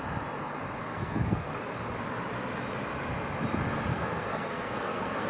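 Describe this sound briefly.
Road traffic: cars driving around a roundabout on a wet road, engines and tyres.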